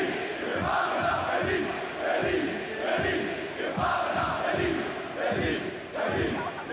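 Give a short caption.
Football supporters in a stadium stand chanting in unison at close range, a short phrase repeated over and over to a steady beat.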